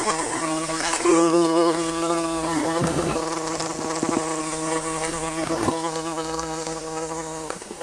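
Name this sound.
insect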